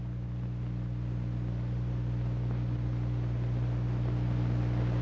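Steady hiss with a low, even electrical hum: background noise of an old film soundtrack, with no other sound over it.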